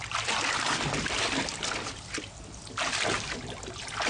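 Shallow water in a plastic kiddie pool splashing and sloshing as a large dog wades and paws about in it, in two bouts: one starting about half a second in and lasting about a second, another around three seconds in.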